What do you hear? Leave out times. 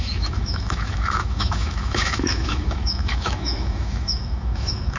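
Hands rustling in dry straw mulch and snapping squash flower stems, with a few sharp clicks.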